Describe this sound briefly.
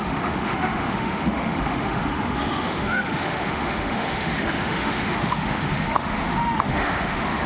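Steady, loud roar of a landslide as multi-storey buildings collapse down a hillside, with a couple of brief sharp knocks.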